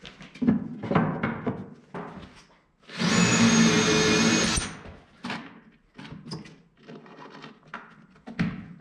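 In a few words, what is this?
drill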